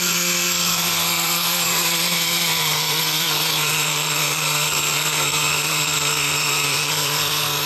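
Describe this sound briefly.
Small nitro (glow-fuel) engine of a Traxxas RC monster truck running.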